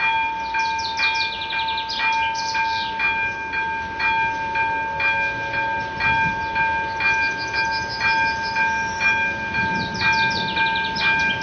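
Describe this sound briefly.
A level-crossing warning bell rings in a steady, even repeating rhythm while birds chirp.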